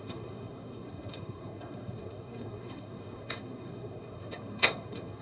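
A few scattered small metal clicks of a transfer tool against a knitting machine's latch needles and needle bed as stitches are handled, the sharpest one near the end.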